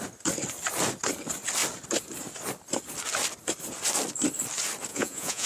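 A long-handled digging tool jabbing and scraping into dry, crumbly sandy soil, loose earth falling; an irregular run of scrapes and knocks, several a second.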